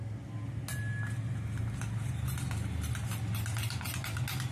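A metal spoon stirring powdered milk into hot water in a stainless steel bowl, clinking against the bowl in quick, irregular ticks from about one and a half seconds in, over a steady low hum.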